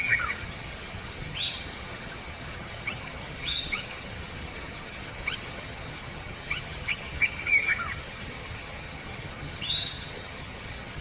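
Outdoor soundscape of insects and a bird. A high, steady insect chorus pulses evenly, about four pulses a second. Over it a bird gives short, falling calls every couple of seconds, some in quick runs of several notes.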